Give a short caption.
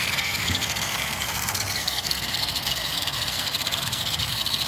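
Toy-grade RC buggy's small electric motor and gearbox whining steadily as it drives over loose dirt and climbs a dirt bank.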